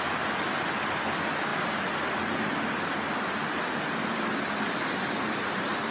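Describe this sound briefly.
Steady rushing of wind through leafy trees.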